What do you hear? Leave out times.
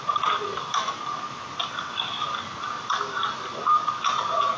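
Computer keyboard keys clicking irregularly as text is typed, quiet, over a faint steady high whine.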